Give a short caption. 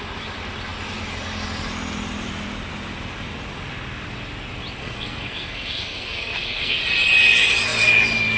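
Road traffic passing on a highway: a steady rumble of engines and tyres.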